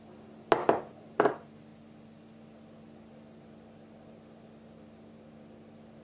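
Three sharp knocks close together about half a second in, over a steady low hum.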